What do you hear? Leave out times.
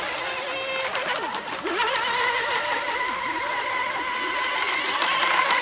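Several electric radio-controlled hydroplane racing boats running at speed, their motors and propellers giving a high whine that wavers and dips in pitch as the boats pass, over a hiss of spray.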